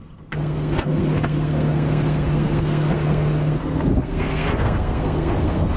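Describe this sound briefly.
Motorboat running at speed, with wind buffeting the microphone.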